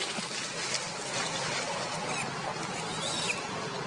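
Steady outdoor hiss with two brief high chirps, the second falling in pitch about three and a half seconds in.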